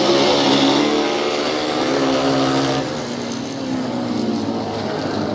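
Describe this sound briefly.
Ice speedway motorcycles' single-cylinder engines racing, their pitch sliding up and down.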